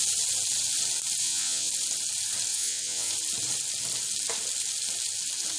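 Onion, tomato and ground spices sizzling in oil in a kadai: a curry masala being fried down (kosha) for the gravy, a steady hiss. A single faint tap comes about four and a half seconds in.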